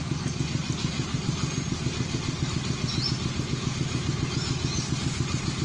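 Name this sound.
engine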